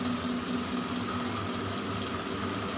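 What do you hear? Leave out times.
Steady mechanical hum of a tower crane's machinery heard from inside the operator's cab, with a faint high whine that swells and fades a few times.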